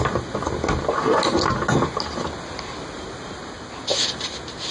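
Hands clipping a paracord bracelet onto a wrist: rubbing and rustling of cord and hands with a few sharp clicks from the buckle in the first two seconds, then light handling noise about four seconds in.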